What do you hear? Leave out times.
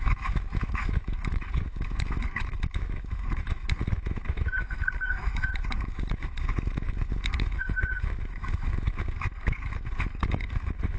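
GoPro camera rattling in its housing and mount on a mountain bike riding over rough dirt singletrack: a continuous loud clatter over a heavy rumble. It is the rattle of a bike-mounted GoPro used without its small white rubber anti-rattle insert.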